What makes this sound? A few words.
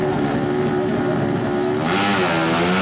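motorcycle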